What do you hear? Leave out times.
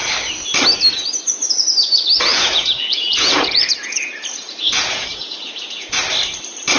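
Birds chirping and singing throughout.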